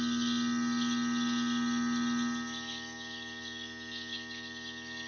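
A steady electric hum with a clear low tone that cuts out about two seconds in, leaving a much fainter background.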